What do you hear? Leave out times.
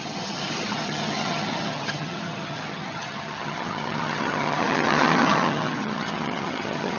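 Passing street traffic.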